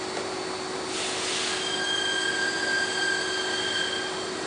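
Steady machine hum with a short hiss about a second in, then a steady high whine lasting about two seconds.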